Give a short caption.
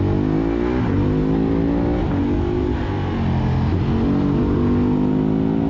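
Ducati Hypermotard 950 SP's 937 cc L-twin, remapped and breathing through a decat pipe, pulling hard through the gears: the pitch climbs and drops back again and again with each shift.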